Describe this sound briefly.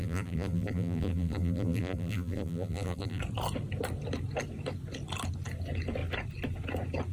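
A person biting and chewing a spice-crusted roasted chicken drumstick close to the microphone: a steady run of small wet clicks and crackles from mouth and crust.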